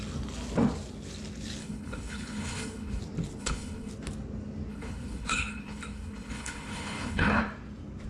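Hands mixing raw ground-beef meatloaf mixture in a glass bowl, with a few sharp clinks against the glass and a louder clatter near the end.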